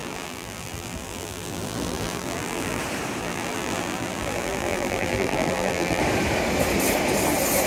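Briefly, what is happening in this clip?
A Great Western Railway Intercity Express Train running on the seawall railway line, mixed with waves breaking on the shore and wind on the microphone.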